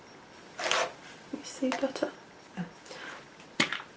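Small glass candle jar with a screw lid being handled and opened: a few light clicks and scrapes, with one sharp click near the end.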